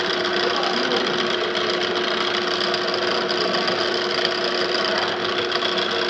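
Pillar drill running steadily, its motor and drive giving a constant hum with one steady tone.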